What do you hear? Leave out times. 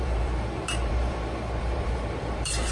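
Utensil stirring meatballs in thick gravy in a stainless steel saucepan, clinking and scraping against the pan's sides and bottom now and then.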